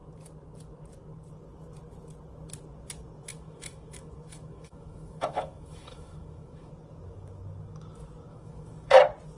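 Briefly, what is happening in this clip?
Fingernails and a plastic comb scratching a dry, flaky scalp between braids, heard as a run of faint crisp ticks and scrapes over a steady low hum.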